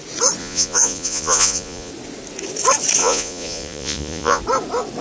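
About a dozen short, high-pitched animal yelps, spaced out at first and coming in quicker succession near the end.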